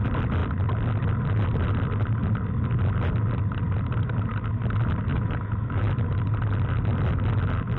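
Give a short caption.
Loud, steady rumble and rattle picked up by a bike-mounted camera on a mountain bike riding over gravel and dirt trail: wind on the microphone and the frame's vibration, with frequent small knocks from the rough ground.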